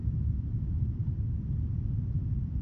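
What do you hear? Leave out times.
Steady low rumble of a Boeing 787-9's engines and airflow, heard inside the cabin as the airliner climbs after takeoff.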